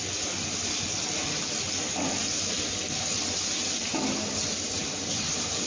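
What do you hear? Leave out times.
Chopped onions, curry leaves and garlic sizzling steadily in hot oil in a steel kadai, stirred with a silicone spatula.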